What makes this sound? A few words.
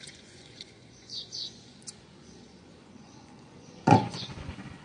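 handling noise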